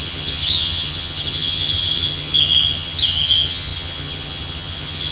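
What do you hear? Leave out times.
Small songbirds singing in short, high chirping phrases over a low steady rumble from a trail camera's built-in microphone.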